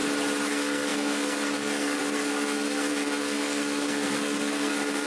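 Steady background hum and hiss with no events: the recording's room noise while nobody speaks, a low steady drone with a faint hiss over it.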